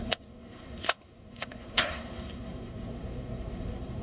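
Four sharp metallic clicks, the two loudest about a third of a second and a second in: the single-shot H&R break-action gun with its .357 barrel being handled, its action snapped shut and its hammer cocked ready to fire.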